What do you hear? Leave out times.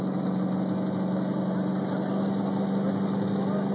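NASCAR stock car's V8 engine idling steadily.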